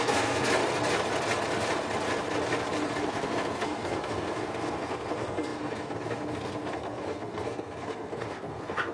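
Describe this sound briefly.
Hotpoint Ultima WT960 washing machine drum spinning with its door open: a steady motor whine over the rush of the drum.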